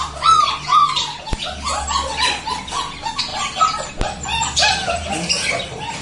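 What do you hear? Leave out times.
Beagle puppies whining: many short, high cries that rise and fall in pitch, one after another.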